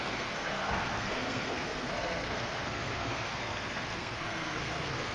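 Steady hiss of crowd noise in a busy hall, with indistinct voices in the background.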